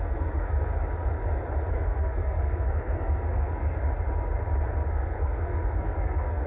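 Distant rail-yard ambience: a steady low rumble of diesel locomotive engines working the yard, with a faint steady tone running through it.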